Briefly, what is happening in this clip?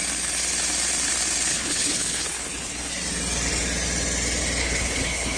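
Branson compact tractor's diesel engine running steadily.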